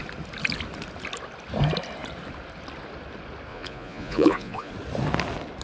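Shallow river water splashing and sloshing as hands move a salmon about in it: a few irregular splashes, the loudest about three-quarters of the way through, over a steady hiss of flowing water.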